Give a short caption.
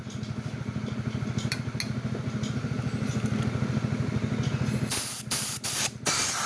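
Compressed air hissing from a blow gun aimed into a plastic fuel pump housing, blowing dirt out of its holes.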